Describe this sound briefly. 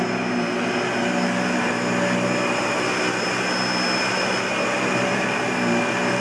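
Dyson DC65 Ball Animal bagless upright vacuum cleaner, with its Panasonic motor, running steadily while being pushed back and forth over carpet, with a constant high whine over the rush of suction.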